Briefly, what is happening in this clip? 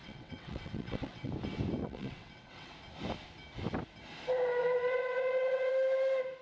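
Puffing Billy narrow-gauge steam locomotive approaching.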